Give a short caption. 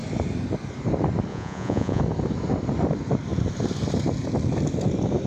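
Light road traffic with cars and motorcycles passing, heard under heavy wind buffeting on the phone's microphone. The noise is loud and continuous, with rumbling gusts throughout.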